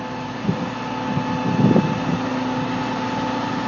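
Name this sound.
crane engine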